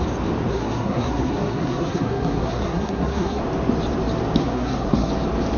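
Marker pen scratching on a whiteboard as a sentence is handwritten, in short strokes with brief pauses between them, over a faint steady room hum.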